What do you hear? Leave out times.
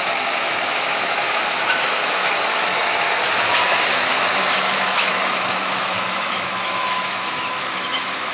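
John Deere 7530 Premium tractor's six-cylinder diesel engine running steadily under load, pulling a five-furrow Lemken reversible plough.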